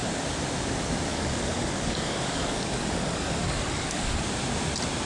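Steady, even rushing background noise with no pitch to it, with a couple of faint ticks near the end.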